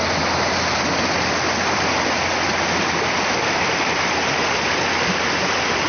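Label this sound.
river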